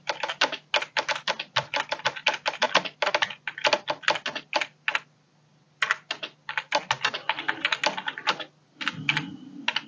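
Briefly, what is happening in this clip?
Typing on a keyboard.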